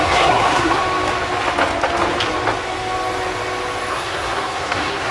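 Tigercat LH845D harvester's engine and hydraulics running with a steady whine as its harvester head saws and feeds a log, with frequent sharp cracks and knocks of wood.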